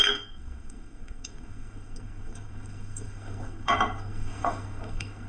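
Two glass beer bottles clink together in a toast, a single sharp ringing chink. About three and a half seconds in comes a softer glassy knock, then a couple of light taps.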